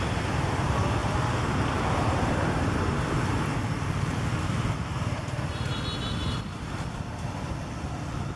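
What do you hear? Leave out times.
Road traffic passing.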